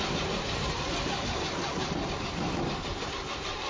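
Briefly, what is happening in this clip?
Homemade battery-powered self-propelled garden wheelbarrow with a front snow blade, pushing through snow: a steady noisy rush that slowly fades.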